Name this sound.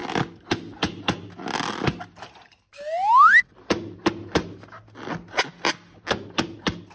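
knocks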